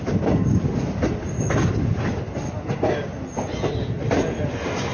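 Passenger railcar rolling along the track: a steady low rumble with irregular clacks and knocks from the wheels and running gear.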